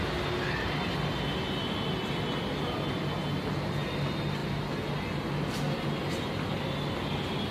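Steady low rumble of background noise with a faint hum, and a couple of faint clicks about five and a half seconds in.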